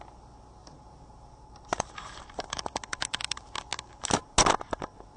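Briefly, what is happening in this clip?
Handling noise: irregular clusters of crackling clicks and scrapes as a webcam and a small plastic diagnostic interface with its USB cable are moved about on a desk, over a steady low hum.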